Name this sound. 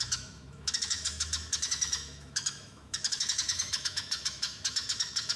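tree sparrow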